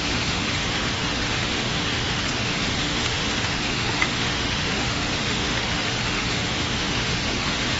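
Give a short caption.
Steady, even background hiss with a faint low hum underneath and no distinct events.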